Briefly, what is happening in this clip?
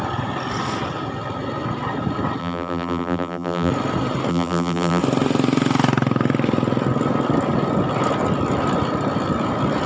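A moving road vehicle on a rough road.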